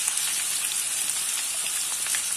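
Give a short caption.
Freshly added chopped onions sizzling in hot oil in a pan.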